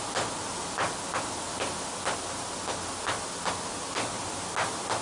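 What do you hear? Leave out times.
Chalk tapping on a chalkboard while an equation is written: a faint, irregular run of short clicks.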